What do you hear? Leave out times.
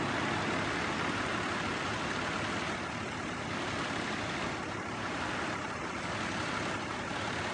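Massey Ferguson tractor engine running steadily under load while pulling a mounted plough through the soil.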